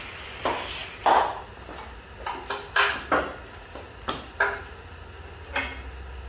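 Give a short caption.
Irregular clicks and knocks of a steel engine stand and its bolted-on wooden board being handled.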